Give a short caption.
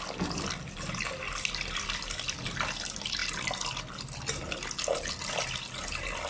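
Wire whisk stirring a thin liquid in a stainless steel pot: cold water being whisked into custard powder, milk powder and sugar. It makes irregular sloshing and scraping with light clicks of the wires against the pot.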